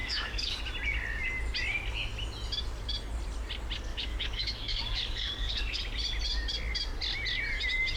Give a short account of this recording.
Reed warblers (Drosselrohrsänger) and Cuckoo (Kuckuck) south of Wuhle pond, sound aspects of a small Berlin inner-city river, (Sony PCM D50, Primo EM172)